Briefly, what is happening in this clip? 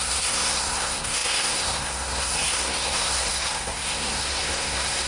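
Battery-operated Rosko Hy-Que the Amazing Monkey toy (Nomura, Japan) running: its electric motor and gearing whir steadily with scattered clicks as it moves through its actions.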